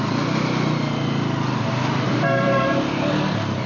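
Honda 125 cc single-cylinder motorcycle engine running on the move, with a vehicle horn tooting once for about half a second, two and a half seconds in.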